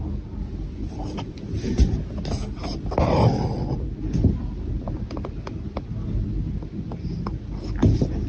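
Embroidery needle piercing linen stretched taut in a hoop and three-strand embroidery floss drawn through it: faint scratchy rasping with several sharp little pops, the loudest about two and a half seconds in.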